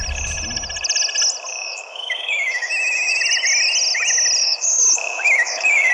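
An outdoor chorus of many overlapping chirping calls, birds and insects, with short repeated falling notes. A low drone underneath stops about half a second in.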